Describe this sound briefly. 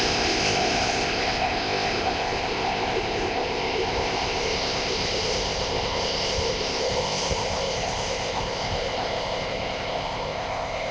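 W7-series Shinkansen train pulling out of the station and accelerating: the whine of its traction motors climbs steadily in pitch over the running noise of the cars, and the whole sound grows louder as it gathers speed.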